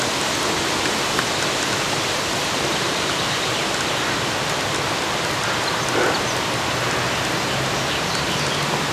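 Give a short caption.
Steady outdoor background hiss, even and unbroken.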